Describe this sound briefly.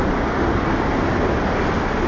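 Heavy ocean surf from big storm-swell (ressaca) waves.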